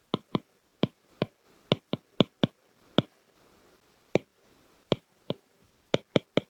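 Stylus tip tapping on a tablet's glass screen during handwriting: a string of short, sharp clicks at an irregular pace, about two or three a second, over near-silent room tone.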